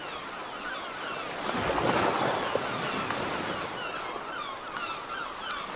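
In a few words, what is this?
ocean waves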